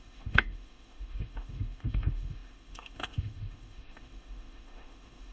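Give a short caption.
Scattered knocks and clicks of handling in a gyrocopter's open cockpit over gusts of wind rumbling on the microphone, with no engine running.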